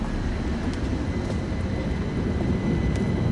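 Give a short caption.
Road traffic on a city street.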